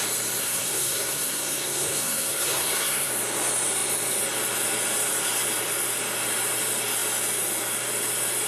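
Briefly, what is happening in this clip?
Oxy-fuel cutting torch hissing steadily as its flame heats rusted truck bed bolts.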